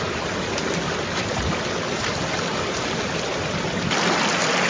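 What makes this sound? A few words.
stream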